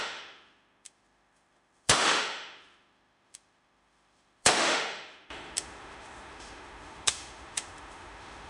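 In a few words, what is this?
revolver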